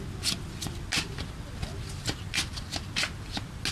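A deck of oracle cards being shuffled by hand: a handful of faint, irregular card flicks, the sharpest a little after one second.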